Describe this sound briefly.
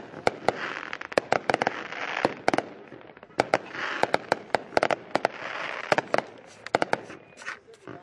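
A Red Apple Fireworks 'Supernatural' 64-shot consumer firework cake firing.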